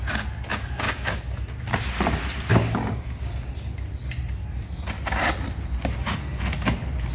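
Utility knife slitting the packing tape along a cardboard box's seam: irregular scratchy crackles and scrapes of tape and cardboard, with a louder knock about two seconds in.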